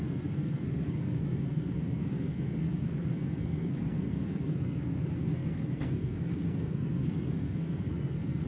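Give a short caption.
Steady in-flight cabin noise inside a Boeing 787-8 airliner: an unchanging, low-pitched drone of engines and airflow heard from a window seat.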